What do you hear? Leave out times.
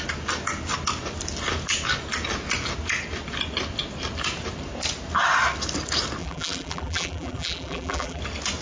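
Close-miked chewing of glazed braised large intestine: a run of wet, sticky clicks and smacks, with a few longer, louder sucking mouth sounds.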